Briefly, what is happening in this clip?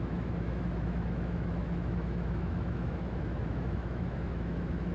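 Steady low rumble with a faint hum, the running-equipment noise beside a parked passenger rail car at a covered station platform.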